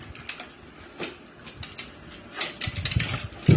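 Fishing rods with spinning reels being handled, giving scattered clicks and small rattles from the reels and rod fittings, with one louder knock near the end.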